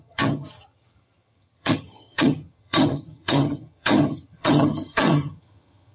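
Hammer blows on a wooden eucalyptus pole: two quick strikes, a pause of about a second, then seven steady strikes at about two a second, each ringing briefly.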